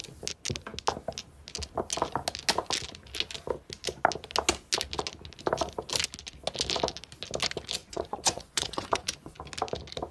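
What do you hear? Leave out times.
Mahjong tiles clacking against one another on a felt mat, in a dense, irregular run of sharp clicks.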